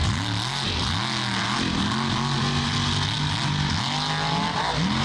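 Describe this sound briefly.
Mega truck engine revving hard on a dirt race track, its pitch climbing and dropping several times as the driver works the throttle through the turns.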